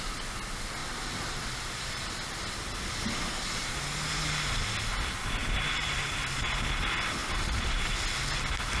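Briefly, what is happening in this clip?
RIB running hard through rough sea: strong wind buffeting the microphone over the rumble of the hull and the Mercury SeaPro 250 V8 outboard. Several sharp knocks as the boat slams into waves.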